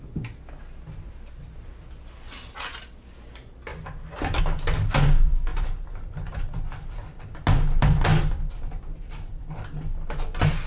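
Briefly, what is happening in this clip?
Plastic laptop palm rest being pressed down onto the chassis by hand, giving a series of knocks and clicks as its plastic clips seat against the frame.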